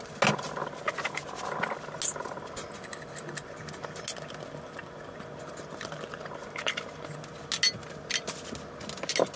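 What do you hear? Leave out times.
Glassware clinking and knocking as glass lamp chimneys and jars are handled, wiped with a cloth and set down, with short scrapes of cloth on glass.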